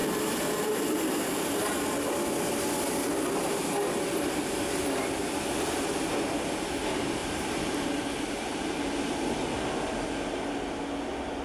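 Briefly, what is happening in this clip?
Merseyrail third-rail electric multiple unit pulling out of an underground platform and running off into the tunnel, a steady rumble of wheels and motors echoing off the tunnel walls.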